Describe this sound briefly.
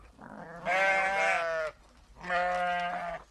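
Sheep bleating: three loud bleats.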